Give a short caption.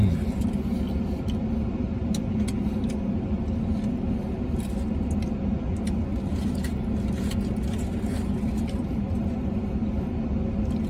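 Steady low hum of a parked truck idling, heard from inside the cab, with faint scattered clicks of chewing and wrapper handling as a burrito is eaten.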